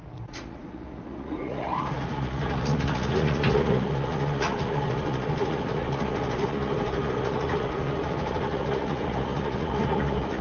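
1950s Sedgwick electric book lift, a library dumbwaiter, starting up with a rising whine about one and a half seconds in, then its motor running steadily with a hum as the car travels up the shaft. Scattered clicks and knocks sound over the hum.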